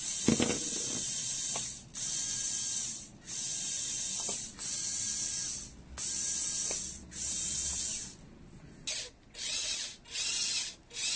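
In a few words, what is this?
toy motor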